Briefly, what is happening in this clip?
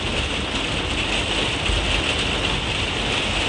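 Rain lashing down on a carport roof: a steady hiss.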